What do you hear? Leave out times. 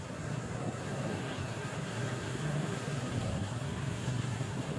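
Steady low rumble of a motor vehicle running.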